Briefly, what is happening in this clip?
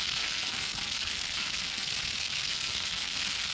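Steady rush of wind and road noise on a motorcycle-mounted camera at highway speed: an even hiss with a low rumble underneath.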